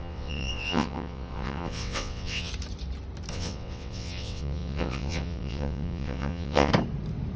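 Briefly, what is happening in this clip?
Unpacking noises of a dish sterilizer: plastic wrapping rustling, foam packing pieces scraping, and irregular clicks, knocks and rattles as its clear plastic cover and stainless wire dish rack are handled.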